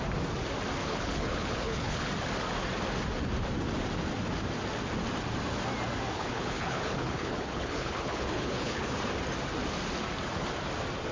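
Steady rushing noise of wind on the microphone and sea surf.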